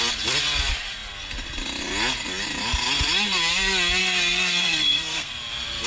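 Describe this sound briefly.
Dirt bike engine being ridden hard on a motocross track, its pitch rising and falling over and over as it revs up and shifts, with sharp knocks scattered through.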